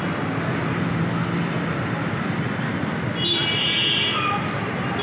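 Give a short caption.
Busy railway station ambience.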